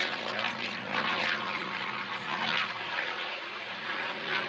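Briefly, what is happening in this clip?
P-51D Mustang's supercharged Packard Merlin V-12 engine and propeller running at power in aerobatic flight overhead.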